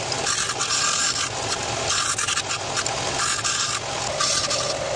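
Disc sander running while a small hole-saw-cut wooden spline is pressed and worked against the abrasive disc, a scratchy rubbing of wood on sandpaper over the motor's steady hum, cleaning up the spline's edges.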